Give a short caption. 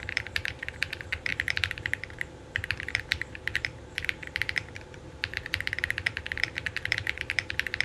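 Jris65 custom mechanical keyboard being typed on quickly and continuously: KTT Cabbage switches lubed with 205g0, in a POM plate with foam, under PBT keycaps, giving a dense run of key clacks. There are a few brief pauses.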